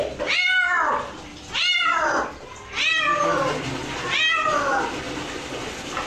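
Domestic cat meowing loudly and repeatedly in distress while being held down and bathed: about four drawn-out meows roughly a second and a half apart, each rising then falling in pitch.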